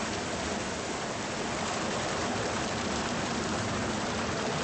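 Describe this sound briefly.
Gentle surf: small waves washing up onto a sandy beach, a steady hiss of water with faint scattered crackles.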